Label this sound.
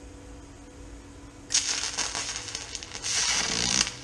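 welding arc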